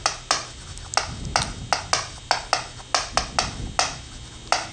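Chalk tapping and clicking against a chalkboard while writing: a faint, quick, irregular series of sharp taps, about three or four a second.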